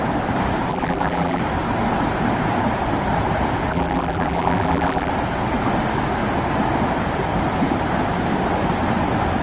burg/wupper: ufer der wupper - the city, the country & me: alongside the wupper river
the city, the country & me: october 15, 2011